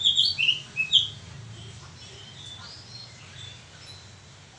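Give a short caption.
An oriental magpie-robin singing.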